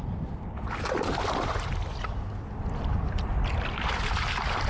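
Water splashing and sloshing at the kayak in two stretches, about a second in and again near the end, over a steady low rumble of wind on the microphone.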